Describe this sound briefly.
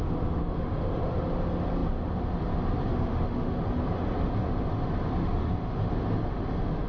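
Inside the cabin of a 2014 Audi A3 Sedan with the 1.4 TFSI four-cylinder turbo petrol engine, cruising at Autobahn speed: a steady rush of tyre and wind noise over a low, even engine note.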